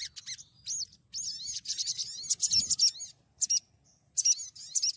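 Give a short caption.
Female olive-backed sunbird calling in long, rapid runs of high, thin chirps, broken by a few short pauses. It is the excited call a female gives to draw males in, used here as a lure recording.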